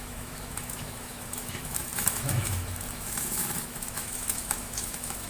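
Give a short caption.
Pork pieces sizzling faintly on a wire grill rack over a gas burner while a basting brush is dabbed over them, with scattered sharp crackles and ticks over a faint steady hiss and a low hum.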